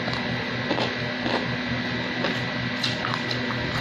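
Plastic fork and spoon clicking and scraping against a paper food tray and plate: a handful of scattered clicks over a steady background hum.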